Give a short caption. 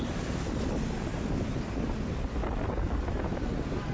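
Steady low road rumble and wind buffeting the microphone from a vehicle driving along a paved street.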